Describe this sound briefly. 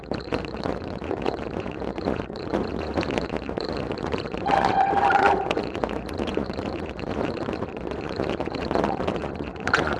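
Mountain bike riding over a snowy forest trail, heard from a camera carried along on the ride: a steady rumble and rattle with many small knocks.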